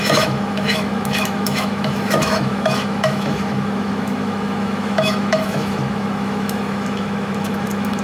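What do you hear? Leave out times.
A cooking utensil scraping and tapping against a frying pan in scattered bursts as leftover meat sauce is scooped out of it, with a steady low hum underneath.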